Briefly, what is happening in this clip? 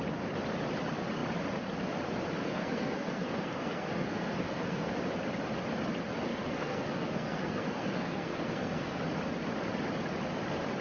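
Small forest stream, water splashing and gurgling steadily over a low rock step into a shallow pool.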